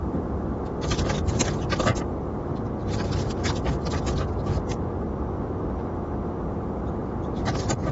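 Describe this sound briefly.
Keyboard typing: faint key clicks in four short bursts, over a low steady room hum.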